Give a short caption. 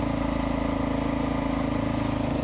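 Poulan PXT12538 lawn tractor's 12.5-horsepower engine running steadily as the tractor drives along, its tone shifting slightly a couple of times.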